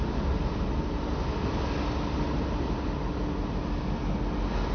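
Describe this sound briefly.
Passenger ferry under way: a steady low engine drone with a constant hum, under an even rush of wind and water.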